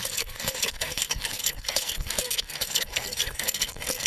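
A thick stream of water gushing from a pipe and splashing into a plastic bucket as it fills, with a continuous crackly spatter.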